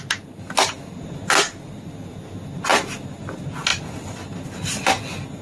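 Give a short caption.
The retaining clips of a Samsung Galaxy Book Ion laptop's bottom panel popping loose as it is pried off: a string of sharp, irregular clicks and snaps.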